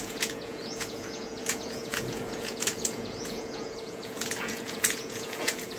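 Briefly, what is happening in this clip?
3x3 Rubik's cube being turned by hand: a run of quick, irregular plastic clicks as the layers are twisted, over a steady low hum.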